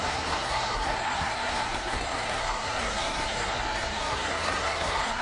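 Engine of a vintage International Harvester crawler bulldozer running steadily as the machine pushes soil with its blade, with a steady high whine over the engine noise.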